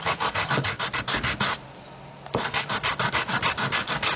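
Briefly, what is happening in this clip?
Hand sanding.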